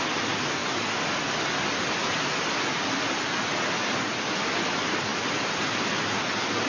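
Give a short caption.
Steady rush of running water, an even hiss without breaks.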